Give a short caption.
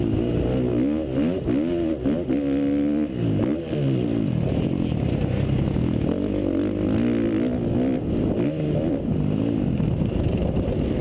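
Motocross bike engine running hard, revving up and down over and over with throttle and gear changes, heard close up through a camera mounted on the bike.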